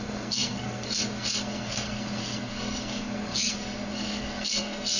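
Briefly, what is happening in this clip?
Small hobby RC servos in a pan-and-tilt neck mechanism whirring in short, high buzzing bursts as the puppet head pans, tilts and cocks.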